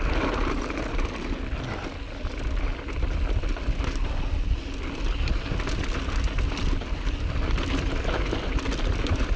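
Mountain bike descending a loose, dusty dirt trail at speed: steady wind buffeting the microphone over the tyres rolling and scrabbling on loose dirt, with scattered clicks and rattles from the bike.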